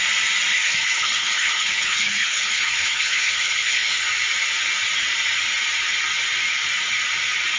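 LCD-refurbishing autoclave (bubble-removing machine) automatically venting its pressurised chamber at the end of its timed cycle: a steady hiss of escaping compressed air, easing off slightly as the pressure drops.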